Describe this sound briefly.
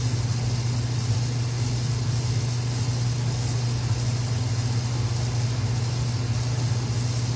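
Steady low hum with a faint even hiss beneath it, unchanging throughout: background room noise such as an air conditioner or electrical hum.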